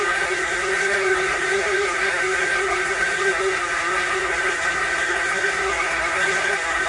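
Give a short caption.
Van de Graaff generator running: its electric motor and belt make a steady whir with a constant hum tone, as the dome holds a charge strong enough to make a wig's hair stand on end.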